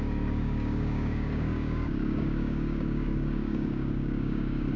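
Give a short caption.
CFMOTO CForce ATV engine running under load through deep snow, its pitch rising and falling as the throttle changes.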